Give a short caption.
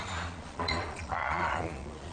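Eating sounds.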